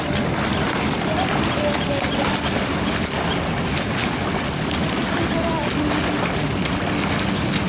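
Steady outdoor wind and river-water noise, with a few faint distant voices and light clicks.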